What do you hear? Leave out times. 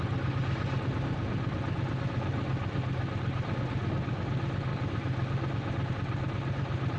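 Triumph Bonneville T120's 1200 cc parallel-twin engine idling steadily while the bike waits in slow traffic.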